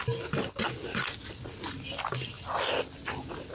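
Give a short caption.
Close-up eating sounds of fish curry and steamed rice: wet chewing and smacking in quick, irregular clicks, along with fingers mixing rice on a steel plate.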